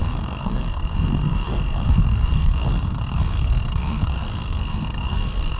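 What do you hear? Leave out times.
Steady low wind rumble on the microphone and water around a small boat, with a fishing reel being wound in under load against a hard-bent rod as a fish is pulled up from deep water.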